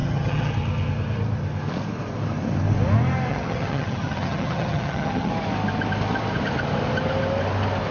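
Toyota 4Runner engine running under load as the truck ploughs through deep snow, revving up about two and a half seconds in and then held at higher revs.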